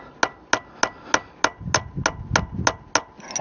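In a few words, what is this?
hammer and chisel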